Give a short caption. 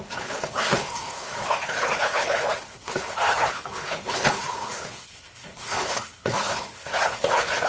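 Wooden spoon stirring and scraping a thick, dry paste of onions and berbere around an aluminium pot, in repeated strokes.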